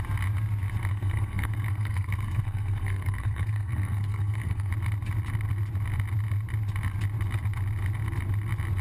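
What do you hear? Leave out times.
Rally car engine running under load, heard from inside the cabin as a steady low drone, with tyre and gravel noise from the loose dirt road.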